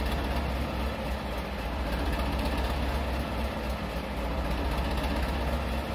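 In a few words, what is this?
diesel train engine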